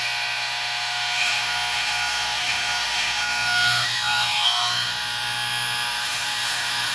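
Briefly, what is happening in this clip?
Electric hair clipper running with a steady buzz as it trims hair around the ear and at the back of the neck.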